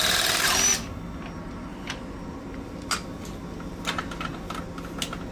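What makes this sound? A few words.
press tool jaw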